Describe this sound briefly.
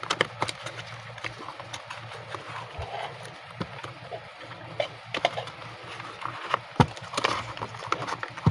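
A small cardboard product box being opened by hand: irregular clicks, taps and scraping as the flaps are pulled open and the inner packaging slides out.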